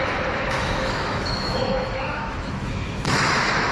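A single sharp crack of a jai alai pelota hitting hard about three seconds in, ringing on in the large court, over a steady hall noise.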